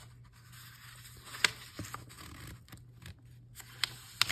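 Paper journal pages being handled and set down on a work surface: soft rustling and scraping with a few sharp taps, one a little over one and a half seconds in and a cluster near the end.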